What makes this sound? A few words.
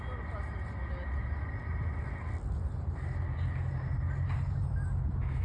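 wind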